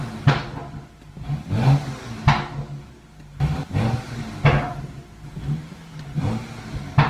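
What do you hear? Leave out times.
BMW 335i's N55 3.0-litre twin-scroll turbo straight-six, breathing through an HJS catted downpipe and BMW Performance exhaust, revved again and again while standing in park. Sharp exhaust pops and bangs come as the revs fall.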